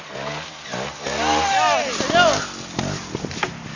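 A trial motorcycle engine running low and steady in the river. A voice calls out over it with rising-and-falling shouts around the middle.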